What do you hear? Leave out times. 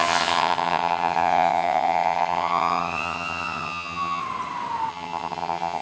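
Fire apparatus siren on a slow wail.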